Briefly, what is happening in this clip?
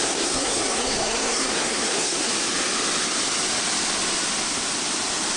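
Steady, even rush of falling water from a small waterfall splashing onto rock.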